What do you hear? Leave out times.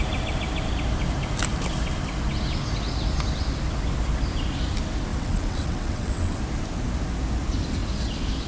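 Wild birds calling.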